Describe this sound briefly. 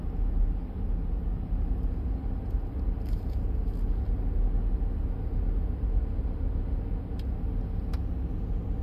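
A steady low rumble from a car driving along a road, heard from inside the cabin: engine and tyre noise.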